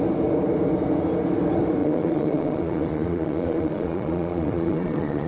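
Steady mechanical hum with several held low tones, easing slightly in level, with a few faint high chirps about half a second in.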